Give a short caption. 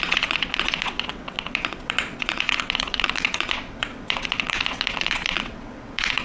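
Fast, continuous typing on a KBD67 Lite R2 custom mechanical keyboard with a POM plate, PE-foam mod, PCB foam and silicone bottom pad, Durock POM switches lubed with 205g0 and doubleshot ABS keycaps: a dense run of sharp key clacks.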